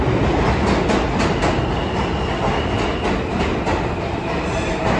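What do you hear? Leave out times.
New York City Subway train of R68A cars moving along the platform.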